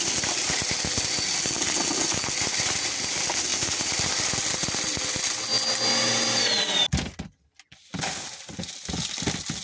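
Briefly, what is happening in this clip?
PowerForce upright vacuum running over carpet, sucking up a glitter-and-bead mix that clatters through it under a steady whine.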